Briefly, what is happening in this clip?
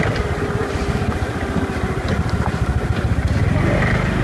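Small farm tractor's engine chugging steadily as it hauls a heavily loaded cart of grain sacks along a rutted dirt track.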